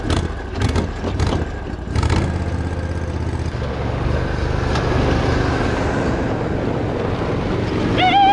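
Argo 8x8 amphibious ATV engine running as the machine drives off, steady after a few sharp knocks in the first two seconds. Near the end a loud wavering, warbling tone sounds for about a second.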